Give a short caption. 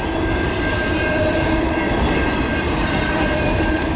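Freight train of autorack cars rolling steadily past a grade crossing: continuous wheel-on-rail noise with a deep rumble, and a thin steady high tone running through it.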